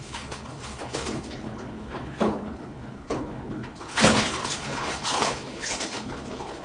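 Crinkly rustling of a foil-and-plastic-wrapped bundle and rattling at an old wooden door's latch, in irregular crackles and knocks, loudest about four and a half seconds in, as the door fails to open.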